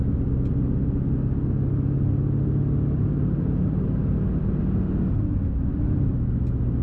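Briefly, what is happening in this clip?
Scania heavy truck's diesel engine pulling steadily, heard from inside the cab.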